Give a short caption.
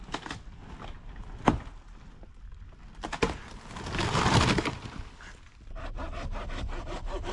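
Dry branches cracking a few times and a louder crash of breaking wood as they are torn from a dead tree.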